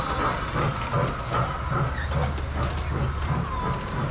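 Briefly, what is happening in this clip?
Small trackless kiddie train on rubber tyres driving past.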